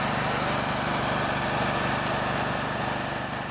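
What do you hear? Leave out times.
Steady engine running without a break in pitch.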